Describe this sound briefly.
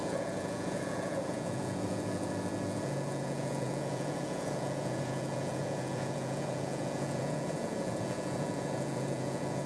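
Denford Novamill CNC milling machine cutting brass with a small end mill.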